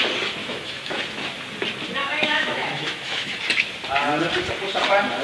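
Indistinct background chatter: people talking nearby, with no clear words, over a steady rustling haze.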